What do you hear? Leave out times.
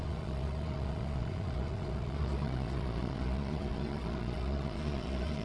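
Cockpit drone of a Dash 8-100's twin PW120-series turboprop engines and propellers in flight: a steady deep hum with a constant mid-pitched tone.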